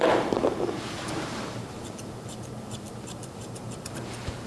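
Utsumi grooming shears snipping a Shih Tzu puppy's coat. A sharp click comes just after the start, then a run of quick, faint snips from about halfway through.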